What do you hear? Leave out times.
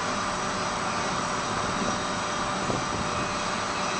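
Electric forklift's motors and hydraulics running: a steady whine and hiss while the mast lowers the forks and the truck manoeuvres.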